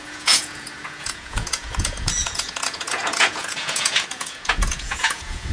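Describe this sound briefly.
Small metal clicks and clinks of a spanner tightening the mounting nuts of an electric motor onto a plywood base.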